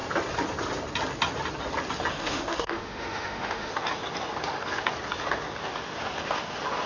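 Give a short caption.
Pigeons pecking at grain feed: a dense, irregular patter of small beak clicks and taps.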